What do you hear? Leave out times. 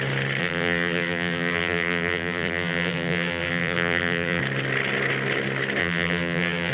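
Aircraft piston engines of Junkers Ju 87 Stuka dive bombers droning steadily in formation flight.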